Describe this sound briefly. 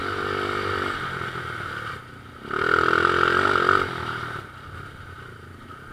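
Pit bike engine being ridden on a dirt track, the revs rising and falling with the throttle.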